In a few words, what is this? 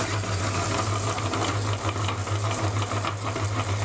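meat grinder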